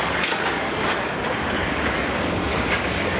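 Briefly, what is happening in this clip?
Liebherr 974 demolition excavator working its shear into the steel walls of an oil tank: continuous metal grinding and clanking with a few brief squeals, over the machine's diesel engine running.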